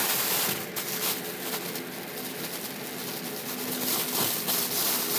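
Clear plastic bag crinkling and rustling as it is handled and pulled open, in irregular crackles with one sharper crackle about four and a half seconds in.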